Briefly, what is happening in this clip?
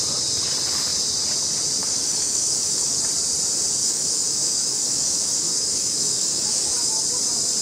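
A steady, high-pitched chorus of insects buzzing without a break. A few faint clicks and rustles come on top of it.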